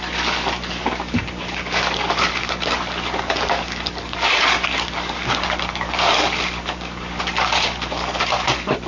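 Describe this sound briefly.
A dog rooting through torn, crumpled wrapping paper, the paper crinkling and rustling in irregular short bursts.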